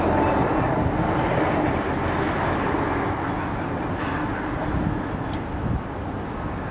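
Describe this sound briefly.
Outdoor city ambience of steady road traffic, a continuous rumble and hiss of passing vehicles.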